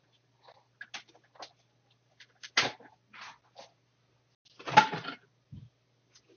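Hard plastic Ninja blender jar and parts being handled: a few light clicks, a knock about two and a half seconds in, and the loudest clatter about four and a half seconds in, followed by a dull thump.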